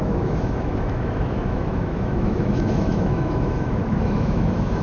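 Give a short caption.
Steady low rumble of distant vehicles, with a faint steady whine above it and no distinct events.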